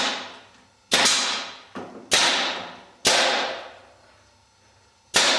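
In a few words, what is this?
staple gun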